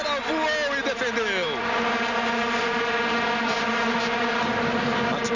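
Massed vuvuzela horns in a stadium crowd, droning together on one steady pitch.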